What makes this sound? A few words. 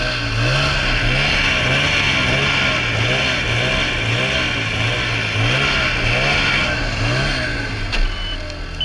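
snowmobile engine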